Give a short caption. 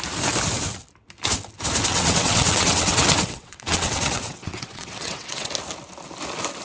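Plastic cereal bag crinkling and being torn open, with dry, crunchy cereal pieces rattling and clicking. The crackling is dense and irregular.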